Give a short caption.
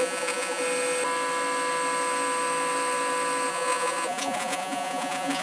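CNC milling machine spindle running and an end mill cutting a metal block, a steady whine.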